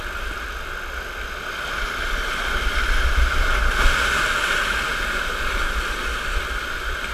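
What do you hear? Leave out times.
Rushing whitewater of a steep boulder rapid around a raft, with a low rumble on the microphone.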